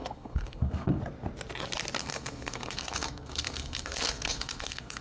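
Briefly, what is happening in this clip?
Foil wrapper of a Panini Cornerstones basketball card pack crinkled and torn open by hand after being worked out of its cardboard box.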